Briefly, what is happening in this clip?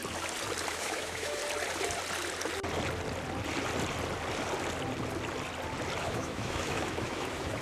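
Lake water swishing and splashing along the side of a small inflatable boat and around a hand trailed in it.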